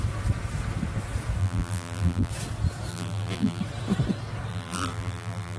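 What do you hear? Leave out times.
A litter of young puppies eating together from a plastic multi-bowl feeder: faint, scattered slurping, chewing and snuffling sounds with small clicks, over a steady low hum.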